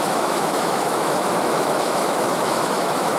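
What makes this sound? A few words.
rain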